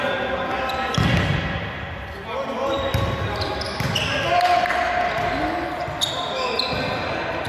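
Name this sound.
futsal game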